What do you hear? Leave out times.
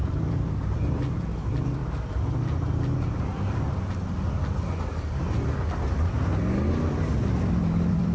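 Off-road Jeep engines running and revving.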